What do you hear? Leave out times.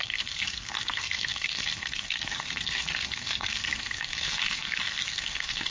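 Bite-sized walleye pieces coated in corn flour deep frying in a pot of hot lard.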